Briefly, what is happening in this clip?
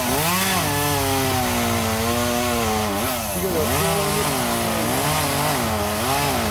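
Chainsaw engine running up in the tree, its pitch rising and falling over and over as it is revved through cuts.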